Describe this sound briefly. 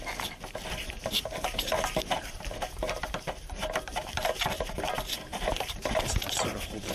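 A long screwdriver turning a Torx T25 screw that locks the condenser to the intercooler, driven down until tight: a run of quick, irregular small clicks and scrapes of the bit in the screw head and the screw working into its mount.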